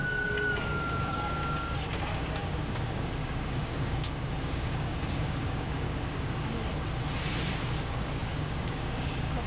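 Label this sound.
bus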